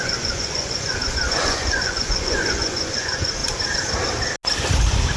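Insects chirping faintly in a steady, evenly pulsed rhythm, with scattered short chirps lower down from another creature. A few low rustles and knocks come near the end.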